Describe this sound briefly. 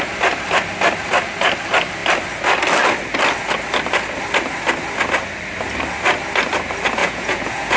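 Inkjet printer printing.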